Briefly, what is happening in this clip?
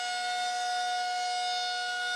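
Federal Signal 2001-SRN rotating civil defense siren sounding its steady alert signal: one held pitch that does not rise or fall. It grows slightly louder and softer as the rotating horn turns.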